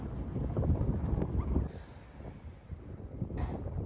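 Outdoor wind buffeting the microphone as an uneven low rumble, easing off briefly about halfway through, with a short sharper gust or knock just before the end.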